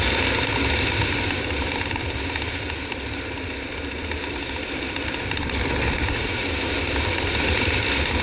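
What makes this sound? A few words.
wind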